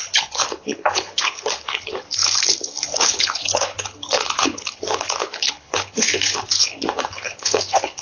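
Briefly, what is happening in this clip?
Close-miked biting and chewing of oven-roasted chicken wings, with crunching and wet mouth sounds in a quick, uneven run.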